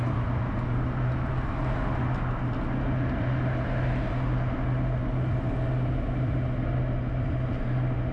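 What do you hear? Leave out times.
Steady running noise of a ride at constant speed along a street.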